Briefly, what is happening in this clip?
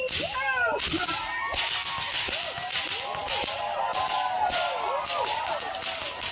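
Two whips cracked at the same time.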